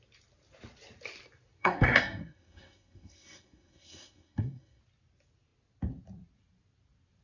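Several short hissing bursts from a pump perfume spray bottle being sprayed, the loudest about one and a half seconds in, with two shorter bursts around four and five and a half seconds in.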